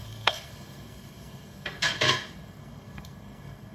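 Sliced sausages scraped off a wooden cutting board into a frying pan with a wooden spatula: a sharp knock about half a second in, then a louder double clatter of scraping and dropping about two seconds in, over a low steady hum.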